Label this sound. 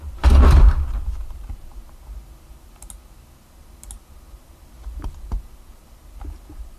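microphone handling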